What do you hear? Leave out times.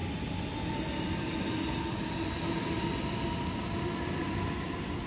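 Waratah electric double-deck train accelerating away from the platform.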